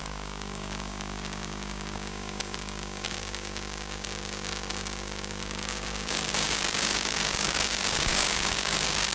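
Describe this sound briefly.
Electrical hum and hiss on the audio of an analog FPV video recording, with scattered sharp clicks.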